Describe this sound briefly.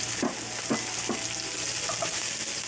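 Minced garlic and sliced lemongrass sizzling and crackling in hot vegetable oil in a stainless steel skillet, stirred with a metal utensil that clicks against the pan a few times.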